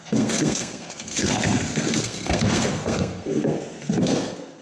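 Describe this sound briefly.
A 1981 Yamaha Enticer snowmobile being tipped over onto its side on a concrete floor.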